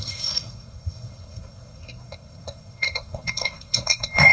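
Glass jar clinking against a glass mixing bowl while slime activator is poured from it: a run of small ringing clinks, then one loud clink near the end.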